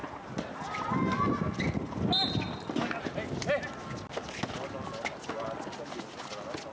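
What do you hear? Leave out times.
Shouting voices of players and onlookers at a basketball game, with scattered sharp slaps of a bouncing basketball and running sneakers on a concrete court.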